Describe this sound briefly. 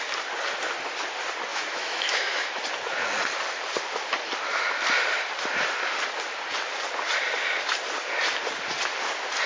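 Footsteps at a steady walking pace on a stony track strewn with fallen leaves.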